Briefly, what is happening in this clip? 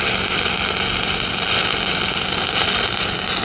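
Stick-welding (SMAW) arc crackling and sizzling steadily as the hot pass is run vertical-up on a steel test plate at about 95 amps. A faint steady low hum sits underneath.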